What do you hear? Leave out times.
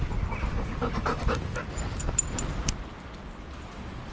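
A dog panting close by.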